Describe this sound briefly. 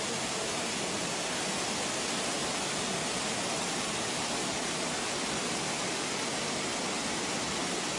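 Steady rush of a waterfall, a loud, even hiss that does not change.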